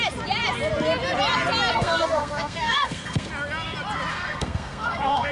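Many voices of players and sideline spectators calling and shouting over one another, with a single sharp knock a little past halfway that is the loudest sound.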